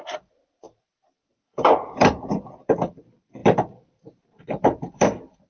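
Handling noise in a stripped race-car cockpit: a scatter of sharp knocks and clicks, the loudest about two seconds in and again near the end, as cable connectors are worked at the dash and the person shifts out of the seat.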